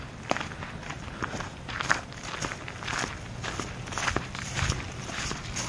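Footsteps walking over dry leaf litter and dirt at a steady pace, about two steps a second.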